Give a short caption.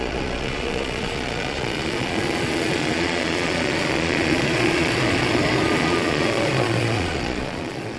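Stock 1991 Acura NSX's mid-mounted 3.0-litre V6 with its factory exhaust, heard from inside the cabin with road noise.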